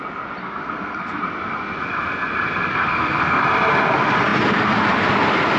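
Train approaching, its running noise growing steadily louder until it is close and level about four seconds in.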